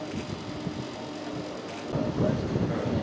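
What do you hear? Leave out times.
Indistinct murmur of a group of people in a room over a steady low hum.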